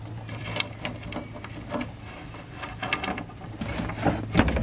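Steel chain rattling and clinking in irregular clusters as it is fed link by link through a drilled hole in a wooden bench lid.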